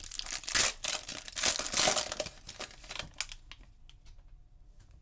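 Foil wrapper of a Panini Donruss basketball card pack being torn open and crinkled by hand: loud crackling and ripping for about three and a half seconds. After that come faint light ticks as the cards are handled.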